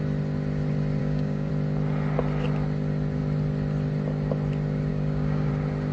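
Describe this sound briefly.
Steady low hum made of several pitched tones.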